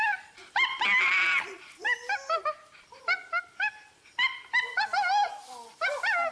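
Bonobos calling: a rapid run of short, high-pitched yelps and squeaks, with one longer, louder screech about half a second in.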